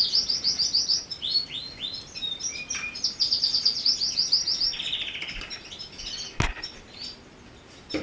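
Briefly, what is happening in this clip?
Canaries singing in fast repeated trills and chirps.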